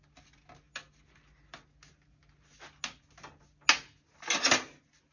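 Thin metal motherboard I/O shield clicking and tapping against the steel case's rear opening as it is pressed in by hand. A string of small ticks, with louder knocks and a short clatter about four seconds in. The shield will not stay seated.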